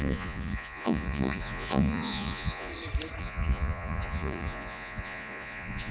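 Insects chirring in a steady high-pitched drone over a low rumble, with two sharp knocks about a second and a half and one and a half seconds in.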